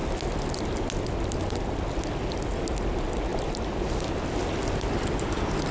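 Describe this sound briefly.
Open wood fire crackling.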